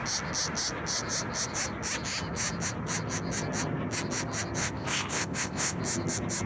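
Woodpecker nestlings in a tree-hole nest giving a rapid, high-pitched begging call, about five pulses a second.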